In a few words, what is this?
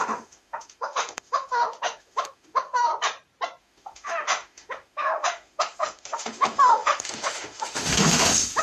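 chukar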